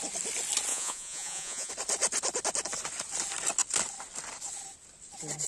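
Kitchen knives scraping and scoring the skin of whole fresh fish, a quick series of faint scratchy strokes with two sharp clicks of the blade about four seconds in.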